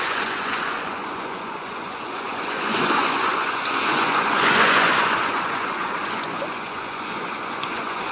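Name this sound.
ocean waves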